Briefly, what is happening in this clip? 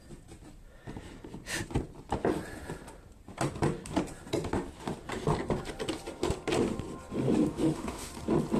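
Headphone packaging being opened and handled by hand.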